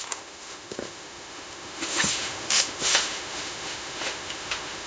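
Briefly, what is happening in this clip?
Cardboard box flaps being pulled open and folded back, with scrapes and knocks against the styrofoam packing.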